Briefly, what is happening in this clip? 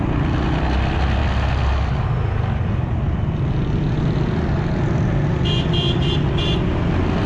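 Motorcycle ride heard from the bike: steady engine running under a constant rush of wind and road noise, with traffic around.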